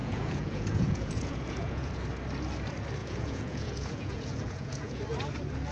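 Indistinct voices of people talking outdoors over a steady low background noise, with a brief louder low thump about half a second in.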